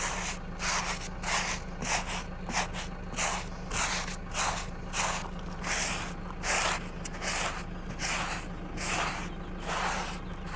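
Rhythmic scrubbing strokes, about two a second, as a rubber tyre sidewall is rubbed back and forth by hand to clean its lettering.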